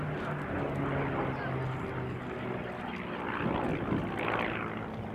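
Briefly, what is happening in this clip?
A Spitfire's piston engine drones through display manoeuvres, its pitch slowly shifting as it turns.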